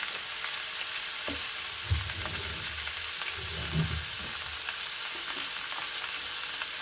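Chopped vegetables sizzling steadily in hot mustard oil in a kadai over a high gas flame, with scattered small pops and crackles.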